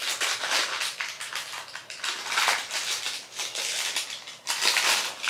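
Packaging rustling and crinkling in short, irregular bursts as items are dug out of a cardboard subscription box and unwrapped.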